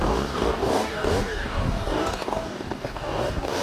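Gas Gas trials motorcycle engine revved in repeated short blips, pitch rising and falling again and again, as the bike is worked up and over boulders.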